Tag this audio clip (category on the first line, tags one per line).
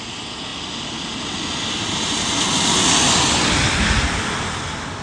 Sound effects > Vehicles
car
tampere